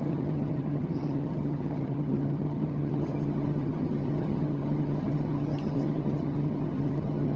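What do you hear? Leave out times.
Steady low cabin drone inside a Boeing 737-800 in flight, the CFM56-7B turbofans and the airflow over the fuselage heard together from a window seat over the wing. A few faint ticks sound through it.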